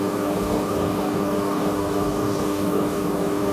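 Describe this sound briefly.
A steady machine hum with several constant tones over a faint hiss.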